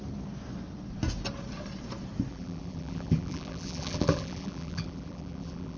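Light clicks and scrabbling taps of a centipede and a cockroach struggling on a stainless steel sink as the centipede seizes the cockroach. The taps come in short clusters, about a second in and again between three and four and a half seconds in, with one more near five seconds.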